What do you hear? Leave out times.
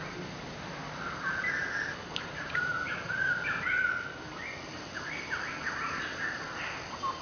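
Wild birds chirping and calling in the trees: many short calls throughout.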